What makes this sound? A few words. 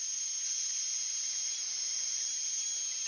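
band saw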